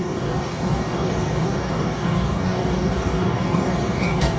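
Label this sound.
train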